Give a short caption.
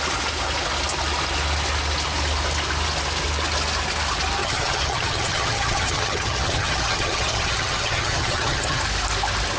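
Water pouring and splashing steadily into a koi pond from an inflow, an even rushing splash with a low rumble underneath.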